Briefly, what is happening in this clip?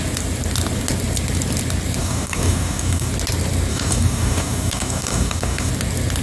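Wood fire crackling in a metal fire pit.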